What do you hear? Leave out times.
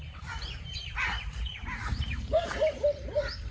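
Crows cawing in bursts among many small birds chirping.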